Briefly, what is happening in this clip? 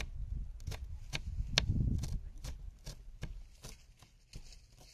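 Kitchen knife finely chopping green garlic on a bamboo cutting board.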